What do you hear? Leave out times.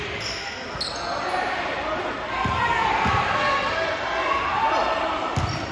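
Basketball bouncing and thudding on a gym court during play, with voices calling out, all echoing in a large hall.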